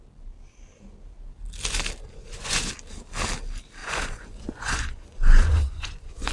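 Hands squeezing a handful of dry crumbled soap shavings, which crunch and crackle in a run of squeezes about every half to three-quarters of a second, starting about one and a half seconds in. A dull thump a little past the middle.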